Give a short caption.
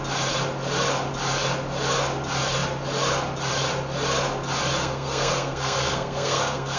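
WER E3055UV desktop UV flatbed printer printing.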